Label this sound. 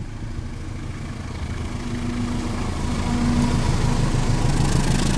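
train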